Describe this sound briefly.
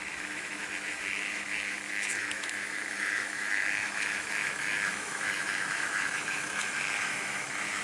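Märklin H0 model trains running on metal M-track: a steady metallic rolling rattle of wheels on the rails over a constant low hum.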